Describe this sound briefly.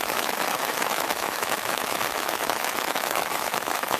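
Steady rain falling, an even hiss of drops.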